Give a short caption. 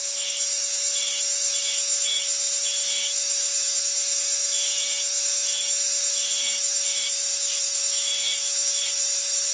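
Power engraving machine running steadily, its graver point chattering in short, irregular bursts as it cuts into the metal of a nickel.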